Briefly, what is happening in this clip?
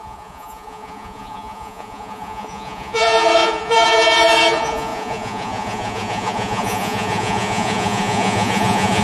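WDM-3A diesel-electric locomotive sounding its multi-tone horn in two short blasts.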